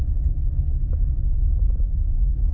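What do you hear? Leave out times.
Steady low rumble of a car driving, heard from inside the cabin: road and engine noise, with a few faint ticks.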